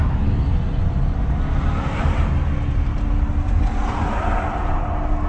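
A car's low, steady rumble heard from inside the cabin, with a faint steady hum through most of it.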